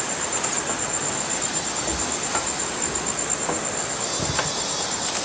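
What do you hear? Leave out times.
Insects calling.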